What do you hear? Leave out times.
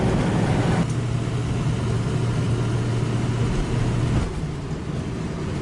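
Car engine and road noise heard from inside the cabin while driving: a steady rumble and hum whose pitch and level shift abruptly a few times.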